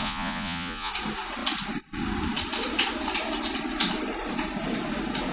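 Computer keyboard keys clicking in irregular runs of typing, over a steady low background hum.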